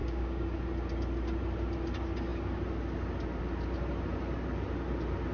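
Grain cart tractor engine running steadily, heard from inside the cab as a low drone. A steady hum in it fades out about halfway through.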